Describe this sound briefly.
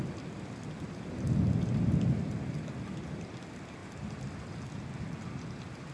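Steady rain with rolling thunder.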